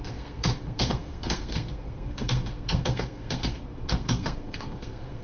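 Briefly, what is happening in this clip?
Typing on a computer keyboard.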